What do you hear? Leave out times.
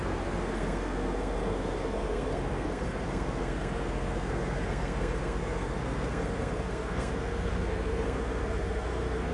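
Steady hum and rumble of a Taiwan Railways electric multiple-unit train up close, with a constant low drone.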